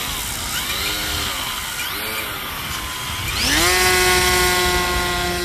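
Electric motor and propeller of an E-flite Carbon-Z Yak 54 radio-control plane. The pitch wavers at low throttle for the first few seconds, then climbs sharply about three and a half seconds in to a steady, louder whine at takeoff power.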